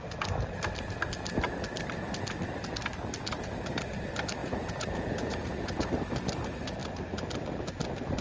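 Quick, irregular clatter of a racing buffalo's hooves striking the road, over a steady rumbling noise.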